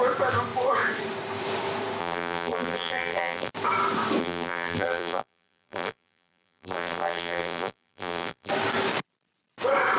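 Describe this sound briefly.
Recorded 911 emergency call played back: voices over a phone line with a steady hum underneath. The recording cuts out abruptly to silence several times.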